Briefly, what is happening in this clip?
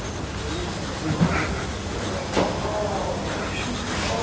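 Pencil shading on sketch paper: faint, soft scratching strokes of graphite.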